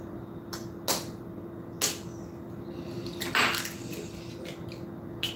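A few sharp, separate clicks and taps of kitchen things being handled on a counter, about five in all, the loudest about three seconds in, over a steady faint hum.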